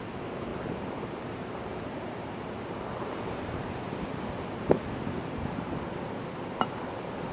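Ocean surf breaking steadily on the beach, with wind on the microphone. Two brief sharp knocks stand out, one about four and a half seconds in and a smaller one about six and a half seconds in.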